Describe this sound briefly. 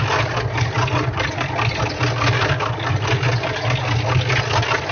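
Cement mixer running as a washing machine: a steady mechanical drone from its motor and drum drive, with wet clothes and soapy water sloshing and clattering as the drum turns.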